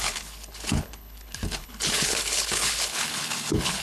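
Clear plastic shrink-wrap being peeled off a cardboard marker case, crinkling and crackling. Two dull knocks, one about a second in and one near the end.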